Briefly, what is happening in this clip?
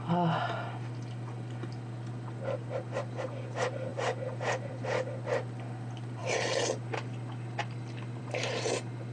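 A person eating close to the microphone: chewing, spoon clicks against a pot, and a few short slurps of perilla mushroom soup. A steady low electrical hum sits under it.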